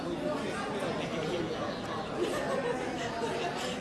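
Many people talking at once in a hall: a steady babble of overlapping conversations with no single voice standing out.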